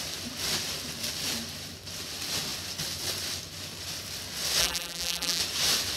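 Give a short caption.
Fabric rustling and swishing as clothes are picked up, shaken out and folded, coming and going unevenly.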